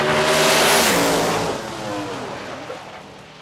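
Drag race cars under full throttle running down the strip, loudest about half a second in, then the engine note drops in pitch and fades as they pull away downtrack.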